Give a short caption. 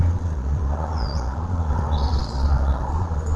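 Wind buffeting the microphone in uneven gusts, with small birds giving short high chirps several times.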